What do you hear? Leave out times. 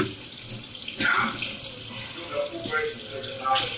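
Kitchen tap running steadily into the sink, with a few scattered knocks and clinks of a bowl and utensils being handled.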